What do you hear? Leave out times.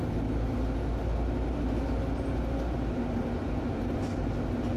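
City bus under way, heard from inside near the front: a steady low engine and road rumble whose pitch shifts as it accelerates and slows, with a few short clicks and rattles.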